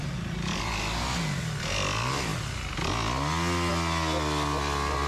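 Dirt bike engine revving, the pitch rising and falling with the throttle, then revved up sharply about three seconds in and held at high revs.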